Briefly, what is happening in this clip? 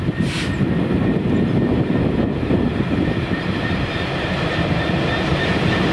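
Freight train rolling past.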